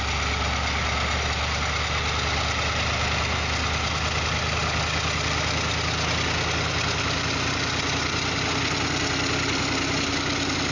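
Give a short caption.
Class 35 Hymek diesel-hydraulic locomotive's Maybach V16 diesel engine working hard under load, hauling a train, with a deep steady engine note.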